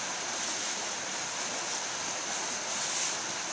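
Steady rushing noise of running water, with a constant high-pitched whine above it.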